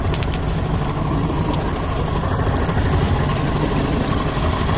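Twin outboard motors idling with a steady low drone.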